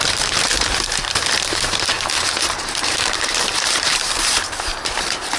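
Brown kraft packing paper crinkling and rustling as it is unrolled and pulled apart by hand, a dense crackle that thins out in the last second or so.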